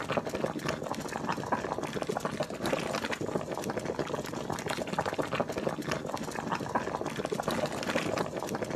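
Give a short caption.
A pot of liquid at a rolling boil: steady, dense bubbling and popping.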